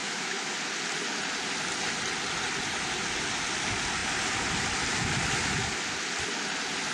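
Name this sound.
ambience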